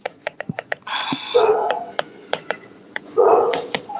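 A dog gives three short barks or whines. Between them comes a run of light clicks from a stylus tapping and writing on a tablet's glass screen.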